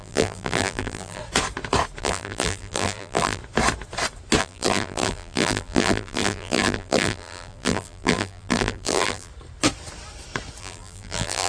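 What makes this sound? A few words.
spoon on bowl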